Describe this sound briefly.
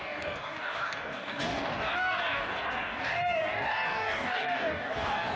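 Live dodgeball rally in a large gym: players calling and shouting to each other, with repeated thuds of rubber balls being thrown, hitting and bouncing on the hard court floor, all echoing in the hall.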